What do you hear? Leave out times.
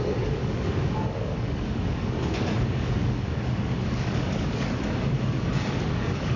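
Freight wagons loaded with steel coils rolling past at steady speed: a continuous rumble of wheels on rail with intermittent clicks as the wheels cross the rail joints.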